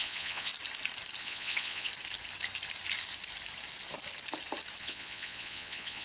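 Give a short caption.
Steelhead trout pieces deep-frying in hot oil in a camp skillet.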